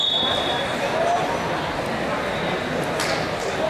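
A referee's whistle blows once, a single clear shrill note lasting about a second, over the steady murmur of a crowded wrestling hall.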